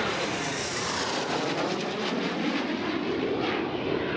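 Loud, steady jet noise from a formation of CT-114 Tutor jets, each powered by a single turbojet, flying overhead.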